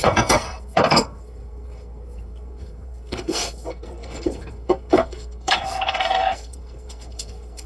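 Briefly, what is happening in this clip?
Ceramic cat food bowls clinking and knocking as they are set down on the kitchen counter and filled with food.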